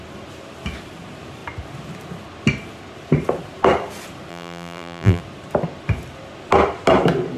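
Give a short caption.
Wooden rolling pin knocking and clacking against the countertop as pizza dough is rolled out.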